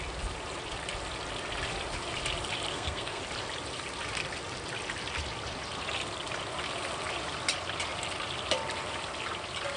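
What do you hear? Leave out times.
Eggplant cubes deep-frying in a wok of hot oil: a steady crackling sizzle.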